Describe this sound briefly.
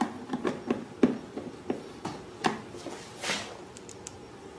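Hands fitting and pressing the plastic side cover of a Predator 2000 inverter generator into place: irregular clicks, taps and knocks of plastic as its tabs and buttons are pushed into their slots and grommets.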